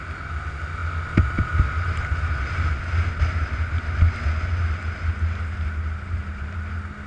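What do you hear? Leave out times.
Snowmobile engine running at a steady cruise, heard from the machine itself, with wind rumbling on the microphone.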